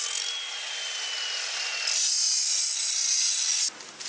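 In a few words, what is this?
hammer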